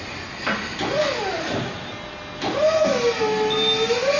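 Electric motor of a Raymond narrow-aisle swing reach truck whining as the truck moves: a short whine about a second in that rises and falls in pitch, then a longer one that rises, holds steady and falls away near the end.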